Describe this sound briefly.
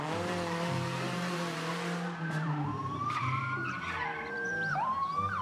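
Police car sirens over a rushing noise of passing cars. The siren rises into a held wail.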